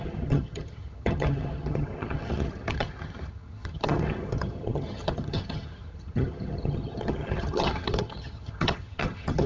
Stadtwald Köln - half pipe, skater
Skater at half pipe Stadtwaldrampe, city forest park Köln
(Sony PCM D50, Primo E172)
Nordrhein-Westfalen, Deutschland